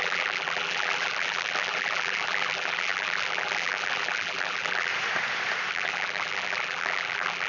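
A large seated audience applauding, many hands clapping in a dense steady patter that fades slightly toward the end.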